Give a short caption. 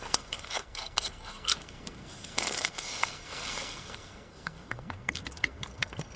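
Close-up handling noises.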